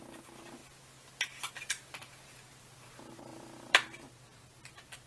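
Sharp clicks and snaps of a small cardboard product box being forced open and torn, the loudest a single snap about three and a half seconds in. Two brief steady hums sound near the start and again just before that snap.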